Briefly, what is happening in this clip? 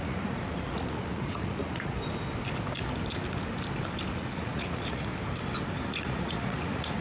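Close-up chewing of fried chicken: many small, irregular wet mouth clicks and bites over a steady low background hum.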